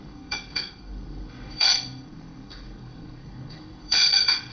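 A spoon clinking against a clear glass salad bowl while mayonnaise is spread over a salad layer: a few light taps, then a sharp ringing clink about one and a half seconds in and a louder cluster of clinks about three and a half seconds in.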